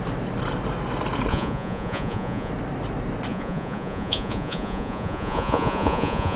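Close-up slurping and sipping of soup from a small paper cup, with soft mouth clicks and one sharp tick midway; the slurping grows louder and longer near the end.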